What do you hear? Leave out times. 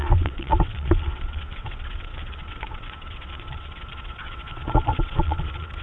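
Water noise from an underwater camera: low rumbling surges with sharp clicks and knocks, over a faint steady high whine.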